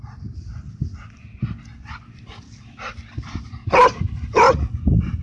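Dog giving two loud barks about half a second apart near the end, after a run of soft short whines: play barking to get the tennis ball thrown.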